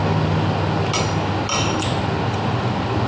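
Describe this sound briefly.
Metal fork and spoon clinking and scraping against a plate while eating.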